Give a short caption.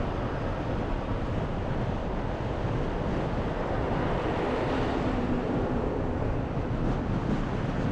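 Road noise from a car driving slowly on a city street: a steady rumble of tyres and engine, with the traffic around it swelling louder a few times as vehicles pass.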